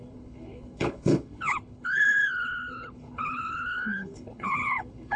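A two-week-old Jack Russell–chihuahua–dachshund mix puppy whining and crying in a string of high, thin cries: one long cry, one rising cry, and short falling squeaks. These are the hungry cries of an unweaned puppy waiting for its bottle. Two quick knocks about half a second in come before the cries.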